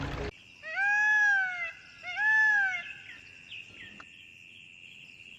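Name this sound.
animal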